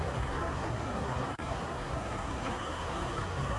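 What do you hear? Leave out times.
Steady low engine drone under a broad rushing noise, with two brief dropouts.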